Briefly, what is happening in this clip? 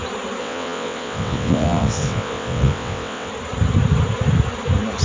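Honeybees buzzing in flight around the hive entrances, a dense, constant hum that comes and goes in loudness, with now and then a single bee passing close in a short rising buzz.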